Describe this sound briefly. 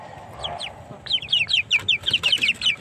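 Young chickens peeping.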